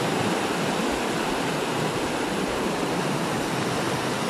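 Muddy floodwater rushing steadily in a torrent down a channel cut through fresh landslide debris.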